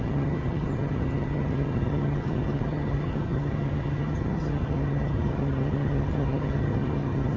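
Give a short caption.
Jet airliner cabin noise in flight, heard from a window seat: a steady rushing noise with an even engine hum and a few held tones, unchanging throughout.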